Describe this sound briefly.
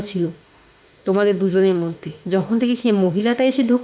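Steady, high-pitched chirring of insects runs unbroken underneath, with a woman talking in Bengali over it, her voice the loudest sound.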